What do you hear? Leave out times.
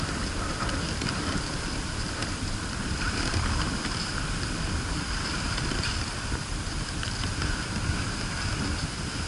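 Dog sled gliding over packed snow: a steady hiss and rumble from the runners.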